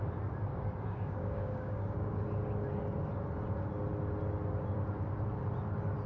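Steady low outdoor drone with a few faint, even humming tones, like distant machinery.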